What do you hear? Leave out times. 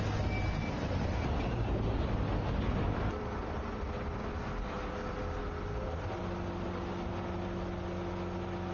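Engines of heavy construction machinery running steadily as a load of dusty material is tipped into a hopper.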